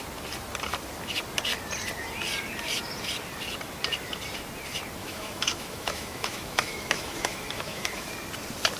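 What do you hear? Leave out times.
Wild birds chirping and calling, with many scattered sharp clicks and taps from handling a corded power drill while a wooden spindle is fitted into its chuck. The drill motor is not running.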